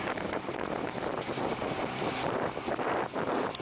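Outboard motor running as a small aluminium boat crosses choppy water, with heavy wind buffeting on the microphone.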